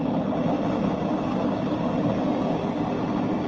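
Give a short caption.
Playback of an amplified EVP audio recording.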